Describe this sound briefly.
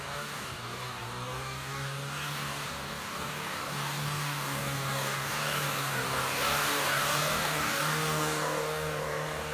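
Off-road 4x4 engine running hard at high revs as the vehicle churns through deep mud, wheels spinning and throwing mud and water.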